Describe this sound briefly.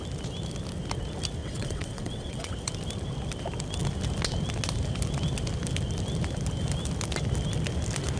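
Wood campfire crackling, with irregular sharp pops over a low steady rumble.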